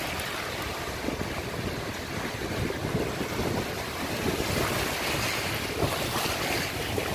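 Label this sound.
sea waves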